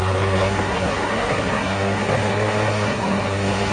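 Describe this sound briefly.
Diesel engines of heavy log-handling machines, a log stacker and a wheeled excavator with a log grapple, running in the yard.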